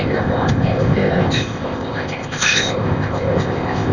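Indistinct conversation in a café with clinking tableware, and a brief louder clatter a little over halfway through.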